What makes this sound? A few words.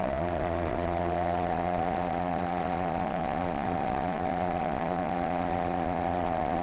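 car engine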